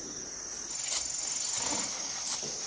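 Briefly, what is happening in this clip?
Insects chirring steadily in a faint, continuous high-pitched buzz, with a few faint knocks and clicks scattered through it.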